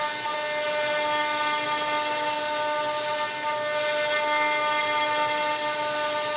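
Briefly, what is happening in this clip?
CNC router spindle running with a steady whine as its bit mills a block of wood into rounded pegs, with a constant hiss of cutting.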